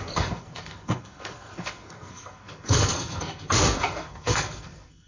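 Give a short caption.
Footsteps on a hard floor.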